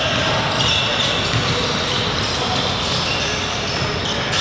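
Basketballs bouncing on a hardwood gym floor, many at once, mixed with short high sneaker squeaks and voices in the background.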